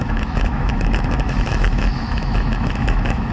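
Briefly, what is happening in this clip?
Velomobile rolling along an asphalt cycle path at about 30 km/h: a steady, loud rumble of tyres and drivetrain heard from inside the shell.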